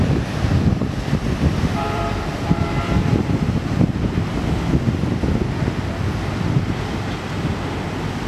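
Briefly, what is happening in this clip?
Wind buffeting the microphone over the rush of churned river water as a sightseeing boat speeds past.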